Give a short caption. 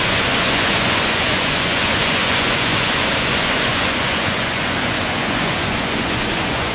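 Mountain stream waterfall pouring into a rocky pool: a loud, steady rush of white water.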